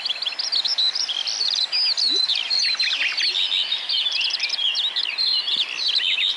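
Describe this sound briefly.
Dense chorus of songbirds singing, many quick chirps and trills overlapping without a break.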